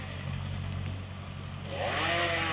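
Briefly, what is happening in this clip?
Chainsaw running in spells, its pitch wavering up and down.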